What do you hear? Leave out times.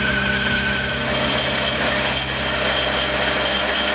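Small metal lathe running steadily while cutting a brass workpiece, its motor and gearing giving a constant hum.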